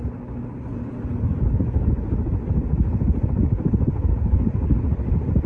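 Hampton Bay Wellston ceiling fan running, heard as a low, uneven rumble.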